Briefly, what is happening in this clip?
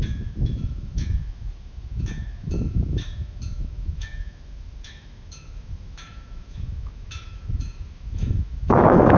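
Wind buffeting an outdoor camera microphone in irregular low gusts.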